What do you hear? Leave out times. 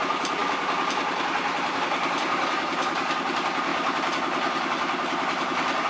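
Wheat flour mill machinery running steadily: a continuous mechanical drone with a steady high hum and a fast, even rattle.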